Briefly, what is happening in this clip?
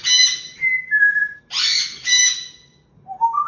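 Pet parrots whistling and chirping in short gliding notes.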